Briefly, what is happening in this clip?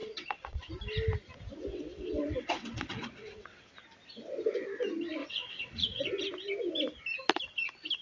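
Domestic pigeons cooing faintly in several low, rolling bouts.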